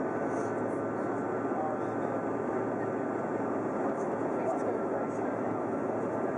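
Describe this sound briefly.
Steady engine and airflow noise inside an airliner cabin in flight, an even rush at a constant level with a few faint steady tones.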